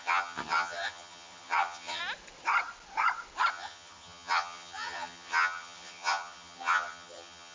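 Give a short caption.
A dog barking in quick runs of short barks.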